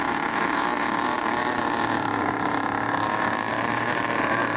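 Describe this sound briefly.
Boat engines running steadily at speed, over a constant hiss of wind and rushing water.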